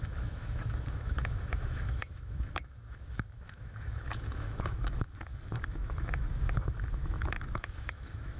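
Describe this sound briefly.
Wind buffeting the microphone at the bow of a motorboat under way, a heavy steady rumble with water rushing and splashing along the hull in short bursts.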